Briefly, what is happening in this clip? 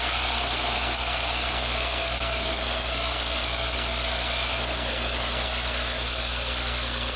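Cabin noise of a Piper PA-22/20-135 Pacer: the engine and propeller run steadily at low power over rushing air.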